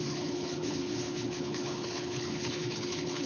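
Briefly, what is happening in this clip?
Dremel rotary tool spinning a homemade sanding disc, its motor holding a steady whine while the abrasive scratches against carved wood. The scratchy sound breaks off briefly and often as the disc is lifted and moved over the carving.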